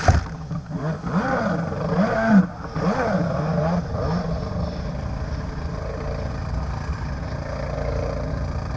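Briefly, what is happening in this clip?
Stand-up jet ski's two-stroke engine revving up and down as it jumps boat wakes.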